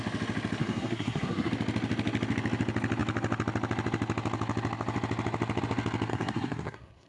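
Yamaha Serow XT225's air-cooled single-cylinder four-stroke engine idling steadily with an even, rapid putter, running again after a long winter layup. The sound cuts off abruptly about six and a half seconds in.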